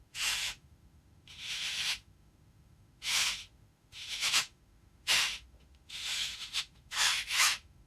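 Servos of a radio-controlled F-22 model jet moving its thrust-vectoring nozzles back and forth. There are seven short runs of servo noise, each under a second, about a second apart.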